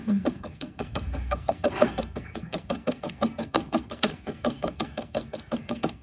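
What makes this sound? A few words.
petting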